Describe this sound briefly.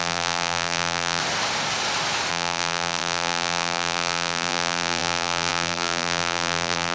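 John Deere combine harvesting soybeans, running at a steady pitch: an even, constant rushing noise with a faint underlying hum.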